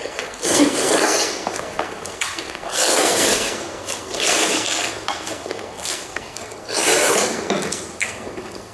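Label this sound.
noodle slurping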